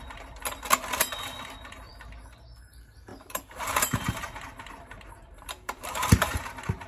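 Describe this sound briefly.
Recoil starter on a Honda EX1000 portable generator pulled several times in quick succession, the engine turning over with each pull without settling into a run. This is a hard start that the owner puts down to a fuel issue.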